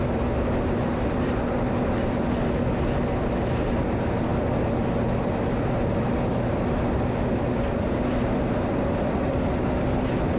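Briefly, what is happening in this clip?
Heavy semi-trailer truck driving along at a steady speed: its diesel engine drones at an even pitch over steady road and tyre noise.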